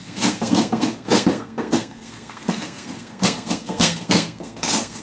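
A knife cutting through packing tape on a cardboard box, with brown kraft paper being torn and pulled away, in irregular scraping and rustling strokes.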